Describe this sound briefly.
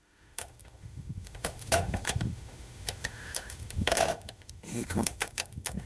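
Screwdriver working a screw on a circuit board in a sheet-metal chassis, with a string of sharp metallic clicks, taps and clinks against the board and chassis.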